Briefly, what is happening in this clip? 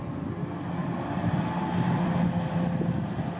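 Komatsu PC400LC-7 excavator's six-cylinder turbo diesel engine running, its level swelling and easing, with a thin high whine that rises and falls in pitch.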